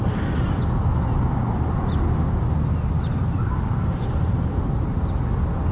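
Short high bird chirps about once a second over a steady low rumble.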